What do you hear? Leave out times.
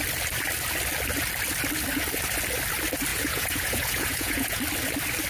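Water running steadily in a man-made park stream, a continuous murmur that neither stops nor changes.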